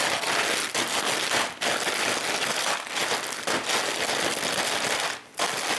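Plastic zip-top bag crinkling and crackling as it is shaken, with the cut vegetables and shrimp in marinade tumbling inside. It stops briefly near the end.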